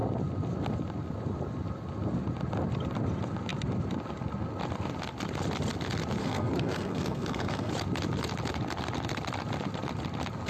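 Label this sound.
gravel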